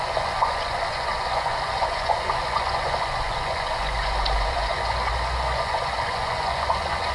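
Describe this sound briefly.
A mass of fish crowded in very shallow water, gasping for air at the surface as the water runs out: a steady wet crackle of many small pops and splashes.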